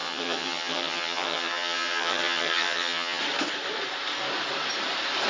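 DJ Models Hunslet 00 gauge model locomotive running around the layout with a rake of wagons: a steady whir from its motor and wheels over the track, with a few light clicks at rail joints, growing a little louder toward the end.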